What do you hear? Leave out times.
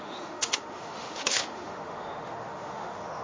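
Steel brick trowel scraping and tapping against mortar and brick as mortar is spread into a gap in a brick wall and onto a new brick.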